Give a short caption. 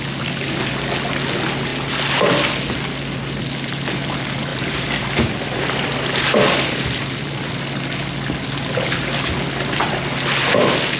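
Rug being wet-washed: water running under a steady machine hum.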